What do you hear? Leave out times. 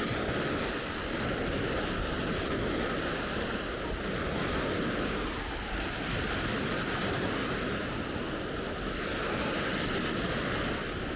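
Baltic Sea surf washing onto a sandy beach, a steady rush that swells and fades in irregular surges, with wind buffeting the microphone.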